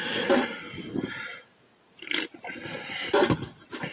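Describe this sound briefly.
A person taking a drink: swallowing and liquid sounds, with scattered clicks of handling.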